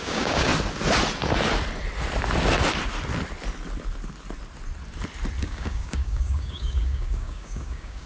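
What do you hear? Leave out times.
Irregular rustling, brushing and scraping of a jacket sleeve and hands handling a spinning rod close to a body-worn camera's microphone, with a few sharper clicks and knocks.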